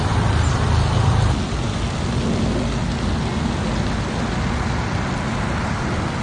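Steady outdoor background noise with a low rumble and no distinct events.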